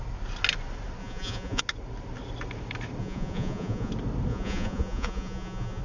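Car driving on a snowy road, heard from inside the cabin: steady low engine and road rumble, with a few sharp clicks and rattles about a half and one and a half seconds in.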